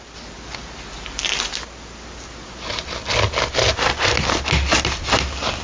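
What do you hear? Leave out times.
A serrated knife sawing through a large cream-filled choux puff.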